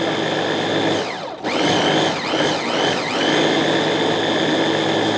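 Stainless-steel electric food chopper running as it mixes cake batter, a steady high motor whine. About a second and a half in the motor slows and drops in pitch. It then speeds up and dips a few times before running steadily again.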